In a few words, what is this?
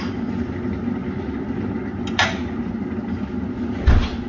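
door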